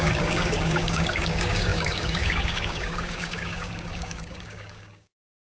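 Water trickling and pouring, with many small splashes over a low steady hum. The sound fades down and cuts off about five seconds in.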